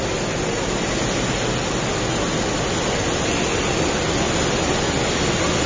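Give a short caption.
KAI CC 206 diesel-electric locomotive standing with its engine running: a loud, steady rumble and hum.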